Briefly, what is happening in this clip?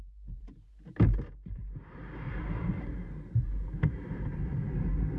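Kayak paddling on calm water: paddle strokes splashing, with scattered sharp knocks and a steady low rumble on the microphone.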